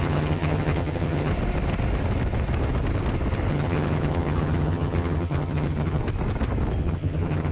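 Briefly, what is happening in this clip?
Can-Am side-by-side off-road vehicle driving on a dirt track, its engine running steadily with the pitch drifting gently up and down. Heavy wind noise buffets the onboard microphone.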